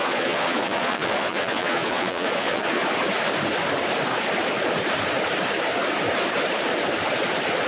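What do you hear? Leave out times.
Waterfall rushing steadily, a dense even noise of falling water that slowly grows a little quieter.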